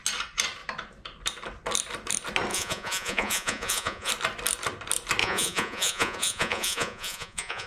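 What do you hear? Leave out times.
Ratchet wrench clicking in quick runs as nuts are wound onto the bolts holding the horn guides and horn stays to a steel locomotive frame.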